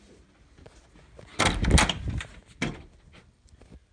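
A wooden interior door with a round knob being opened. A loud cluster of knob, latch and door knocks lasts under a second, starting about one and a half seconds in, and a single sharp knock follows about a second later.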